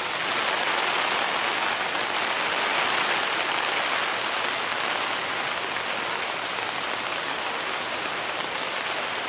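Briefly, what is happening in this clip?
A steady, even rush of water, loud and unbroken, with no separate drips, splashes or steps standing out.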